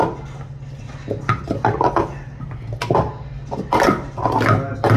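Plastic sport-stacking cups (Speed Stacks) being stacked up and down at speed: quick runs of clacks as the cups knock against each other and the mat, coming in clusters with short gaps between.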